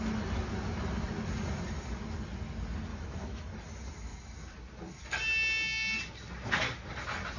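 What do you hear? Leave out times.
Hankai Tramway's 1928 Kawasaki-built wooden tram running, heard from the cab: the hum of its nose-suspended traction motors and gears over the rumble of wheels on the rails.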